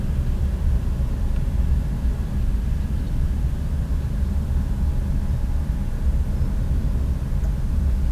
aubignan, grape plantage
In the early morning time. The silent, hightone atmosphere of the fields filled with insects and birds. A plane passing by in the far distance and the sound of the cutting of grape vines with a scissor.
international sonic ambiences and scapes
Aubignan, France, 28 August 2011